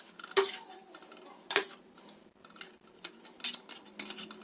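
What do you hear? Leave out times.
A steel spoon clinks and scrapes against a small stainless-steel mesh strainer and steel bowls while mashed, boiled tomato is pressed through the strainer: a few sharp metallic clinks.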